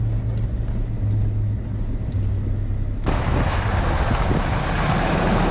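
Toyota Hilux pickup driving: a steady low engine hum heard inside the cab, then about two and a half seconds in it switches abruptly to a loud rush of wind and tyre noise heard from outside the moving truck.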